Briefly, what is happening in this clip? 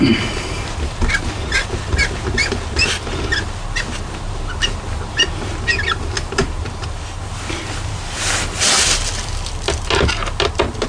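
Irregular light clicks, taps and knocks of hand work as a T25 Torx T-handle driver undoes the screws holding a motorcycle's lower plastic fairing, with a few sharper knocks among them.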